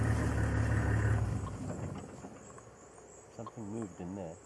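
Safari vehicle's engine running, then dying away about one and a half seconds in, leaving a steady high insect trill. Near the end, a brief wavering call.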